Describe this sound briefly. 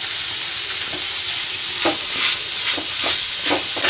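Steam hissing loudly out of an aluminium pressure cooker's vent as its weight is lifted to release the pressure.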